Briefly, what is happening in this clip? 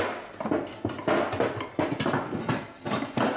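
Repeated metallic clinks and knocks, each with a short ring, as aluminium Yamaha RD250 crankcase sections are handled and set against each other on a steel checker-plate bench.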